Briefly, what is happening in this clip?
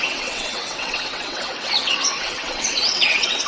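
Small birds chirping and twittering in bouts of quick high notes over a steady background hiss.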